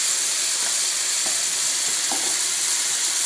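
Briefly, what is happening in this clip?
Mushrooms, tomato and onion sizzling steadily in oil in a metal pan, with a few light taps of a spoon as spice powders are tipped in.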